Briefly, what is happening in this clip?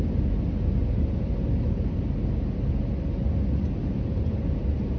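Airbus A321 cabin noise in flight, heard from a window seat over the wing engine: a steady low rumble of jet engine and airflow with a faint steady hum.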